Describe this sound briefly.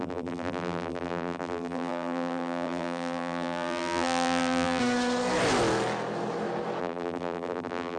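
Drag-racing car engine under full throttle, its pitch climbing and dropping back at each gear change.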